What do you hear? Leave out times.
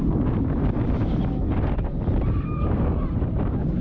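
Wind roaring over the onboard microphone with the rumble of the Blue Fire Megacoaster train running fast along its steel track, steady throughout, with a few brief wavering higher-pitched sounds over it.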